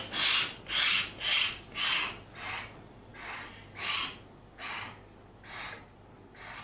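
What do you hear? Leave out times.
Hill myna chick calling for food.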